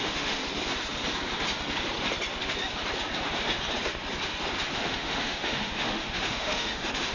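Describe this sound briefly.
Coal hopper cars of a freight train rolling past close by: a steady rumble of steel wheels on rail, with a run of quick clicks as the wheels cross the rail joints.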